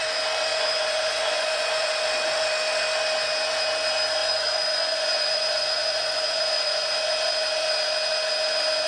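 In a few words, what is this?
transfer pump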